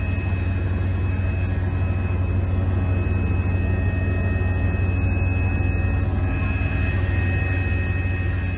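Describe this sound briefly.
Small propeller aircraft's engine running steadily, heard from inside the cockpit: a loud, even low drone with a steady high whine over it.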